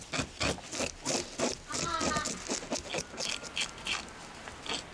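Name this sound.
fish scaler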